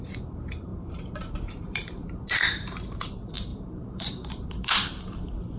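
Aluminium soda can being opened by hand: fingers pick and click at the pull tab in a run of small clicks, with two louder cracks, the second near the end followed by a short fizz as the can opens.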